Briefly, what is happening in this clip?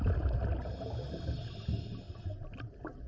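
Underwater noise picked up by a diver's camera: a constant crackle.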